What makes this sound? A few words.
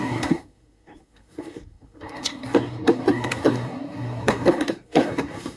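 sewing machine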